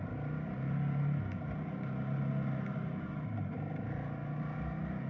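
ATV engine running with a steady drone that rises slightly about a second in.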